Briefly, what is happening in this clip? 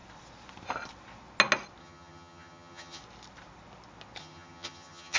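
A few sharp knocks of a plate and a wooden cutting board being set down on a counter.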